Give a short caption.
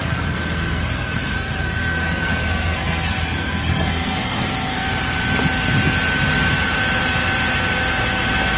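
LIUDU TOP3400C automatic hot-air PVC welder running while it welds a membrane seam.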